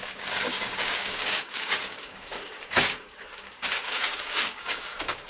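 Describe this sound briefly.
Rustling and clattering of vegetables being handled and loaded into a slow cooker.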